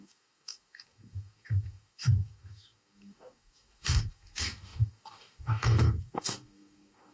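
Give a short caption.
Irregular clicks, taps and knocks of leather, needles and thread being handled during hand saddle-stitching.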